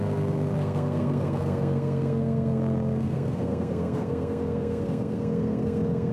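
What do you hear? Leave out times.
Yamaha R7's parallel-twin engine running through a Toce full-system exhaust while the bike is ridden at a cruise.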